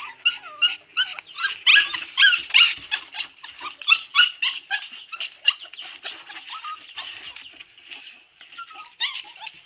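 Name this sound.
puppy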